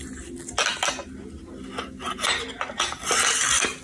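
Metal clicks and scraping as the slide of an HK P30 pistol is fitted back onto its frame and slid along the rails: two sharp clicks about a second in, then scattered clicks and a brief sliding scrape a little after three seconds.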